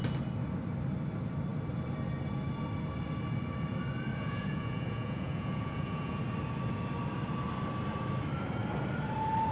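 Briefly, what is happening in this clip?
Singapore MRT Circle Line train heard from inside the carriage.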